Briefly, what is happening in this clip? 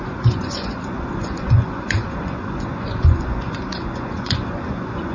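Small blade cutting into a dry, crumbly bar of soap.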